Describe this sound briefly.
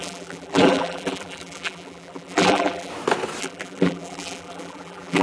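Hard plastic knocks and clicks as the lower dash trim panel of a 2010 Infiniti EX35 is pulled and worked free of its clips. The knocks come singly and in small clusters.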